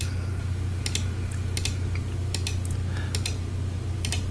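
Clicking at a computer: about seven single clicks at irregular intervals, many with a quick double snap, over a steady low hum.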